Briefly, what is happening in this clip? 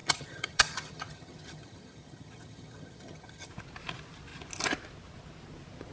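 Plastic snap-on lid of a pimento cheese tub being pried up around its rim: scattered faint clicks and snaps.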